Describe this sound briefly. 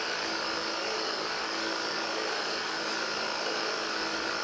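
Electric motor and gearbox driving a 3D-printed two-stage water jet pump, running steadily with a whine over a rushing wash of noise.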